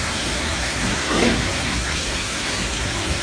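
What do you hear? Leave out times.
Torrential rain and gale wind in a tropical storm.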